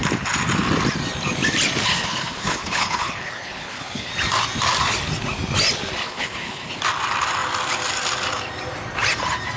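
Losi Promoto-MX quarter-scale electric RC dirt bike riding on asphalt: its brushless motor and chain drive whine in short, uneven bursts as the throttle is blipped through turns.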